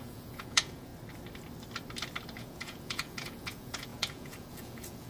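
Irregular sharp clicks, two louder single ones in the first second and then a quick scatter of them, as the oil drain plug of a 2009 Honda Civic is screwed back into the oil pan by hand.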